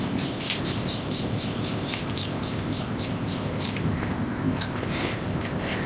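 Bare fingers mixing rice with curry on a steel plate: a run of short, soft, wet clicks and squishes, one sharper click about half a second in, with chewing of a mouthful near the end.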